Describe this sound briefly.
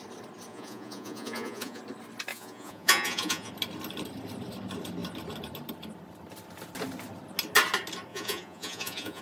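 E26 glass filament light bulbs being screwed into a light fixture's sockets by hand: faint scraping and small clicks.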